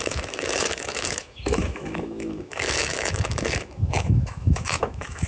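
Thin plastic food bag crinkling and rustling in irregular bursts as a hand squeezes and shakes it out, then handles plastic wrap, with a few soft low thuds about two-thirds of the way through.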